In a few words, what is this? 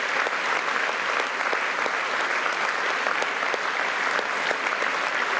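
applause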